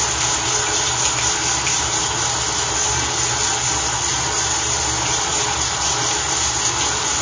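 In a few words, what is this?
water tap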